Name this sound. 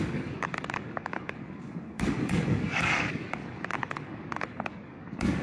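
fireworks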